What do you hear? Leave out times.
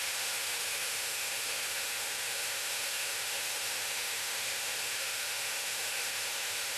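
Ground pork and tofu sizzling steadily in a nonstick frying pan, a continuous frying hiss over a faint low hum.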